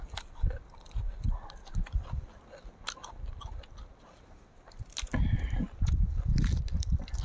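Close-up eating sounds: crunching bites into raw vegetables and leaves, with chewing, sharp clicks and low thuds scattered throughout, heavier in the second half.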